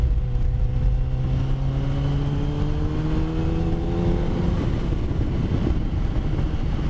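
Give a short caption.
Yamaha FZ1's inline-four engine running at low road speed.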